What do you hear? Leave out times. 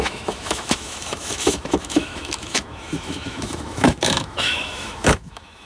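Cardboard shoe boxes being stomped flat under boat shoes: crunching, creasing and scraping against the pavement.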